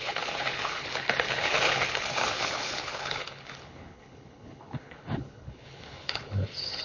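Dried chickpeas pouring out of the cells of a plastic netting mat as it is lifted and rattling down into a glass dish for about three and a half seconds, then a few scattered clicks as the last peas drop.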